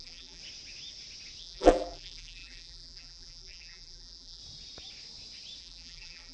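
Insects droning steadily in a high, even tone, with faint scattered chirps. A single sharp thump about one and a half seconds in is the loudest sound.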